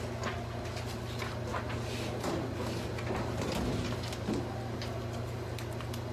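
Papers and hanging file folders being handled in a filing drawer: scattered rustles and a few sharp clacks, the loudest a little past halfway, over a steady low hum.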